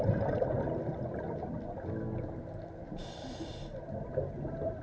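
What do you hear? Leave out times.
Scuba diver breathing through a regulator: a long burst of exhaled bubbles gurgling and rumbling.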